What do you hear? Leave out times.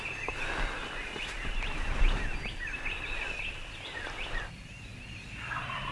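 Wild turkey gobbler gobbling in the woods.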